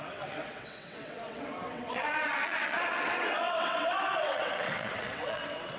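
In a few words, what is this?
crowd voices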